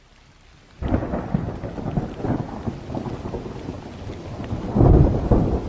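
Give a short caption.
Thunderstorm.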